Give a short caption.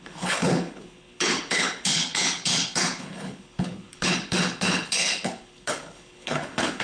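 Ball-peen hammer repeatedly striking the aluminium case of a Ford 6G alternator to knock the rear housing loose and split the case.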